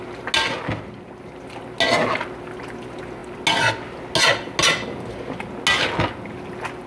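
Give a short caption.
A cooking utensil scraping and knocking against a metal wok as a thick, saucy stew is stirred and tossed.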